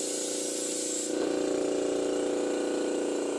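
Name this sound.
air compressor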